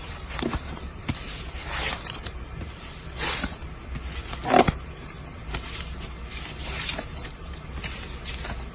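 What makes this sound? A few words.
record sleeves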